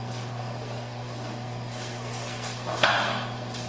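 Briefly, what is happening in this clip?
Steady low electrical hum.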